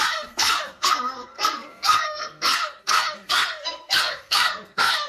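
Husky puppy barking in a rapid, even series of high yaps, about two a second, which stop shortly before the end.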